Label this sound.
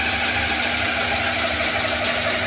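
air tool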